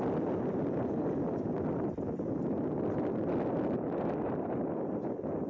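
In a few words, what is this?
wind noise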